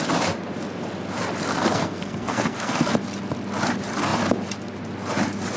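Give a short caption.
Irregular scraping, crunching and knocking of tools on a batch of oranda, the sticky puffed-grain snack, over a steady low hum.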